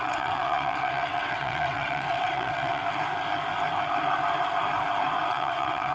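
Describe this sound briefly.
Small electric citrus juicer whirring steadily as a halved orange is pressed down onto its spinning reamer cone.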